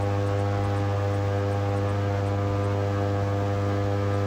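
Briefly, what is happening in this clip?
Airboat's engine and propeller running loud at a steady speed, one even drone that holds its pitch without change.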